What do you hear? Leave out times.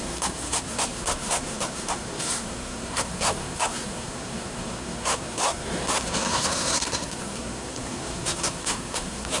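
Staedtler triplus 0.3 mm fineliner tip scratching on paper in many quick, short hatching strokes.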